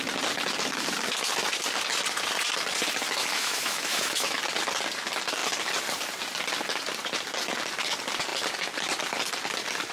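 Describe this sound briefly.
Steady rain pattering on the fabric of a dome tent shelter, heard from inside as a dense, even crackle of drops.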